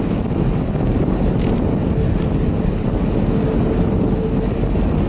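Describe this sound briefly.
Wind buffeting the microphone of a bicycle-mounted action camera while riding, over a steady road rumble.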